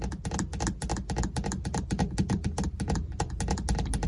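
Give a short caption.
Long fingernails tapping quickly on the plastic housing of a car's rearview mirror, a dense run of light clicks.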